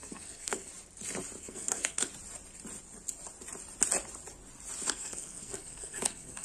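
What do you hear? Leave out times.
Black plastic and bubble-wrap packaging crinkling and rustling as a parcel is cut open with scissors and torn apart by hand, with frequent sharp crackles.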